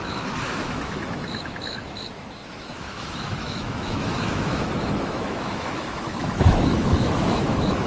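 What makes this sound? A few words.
ocean waves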